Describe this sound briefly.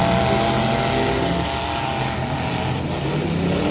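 Several demolition-derby trucks' engines revving hard at once, their pitch rising and falling over and over as they drive and ram in the arena.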